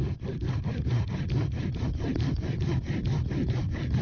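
Silky Gomboy folding saw cutting through a dead, lichen-covered branch in quick, even back-and-forth strokes.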